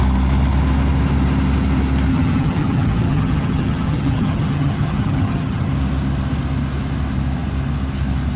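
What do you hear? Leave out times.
A John Deere tractor's diesel engine runs steadily under load as it pulls a John Deere 468 round baler through hay windrows.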